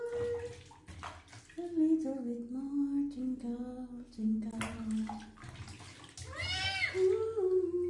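Water sloshing and splashing in a plastic basin as a kitten is washed by hand, while the kitten meows. The meows come in long, wavering cries, with loud, sharp meows about six and a half seconds in.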